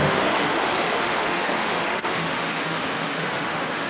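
Loud, steady rushing street noise, like traffic passing on the road, with a faint low hum joining about halfway through.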